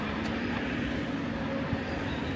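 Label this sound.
birds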